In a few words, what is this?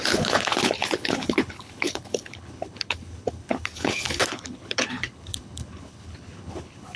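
handling noise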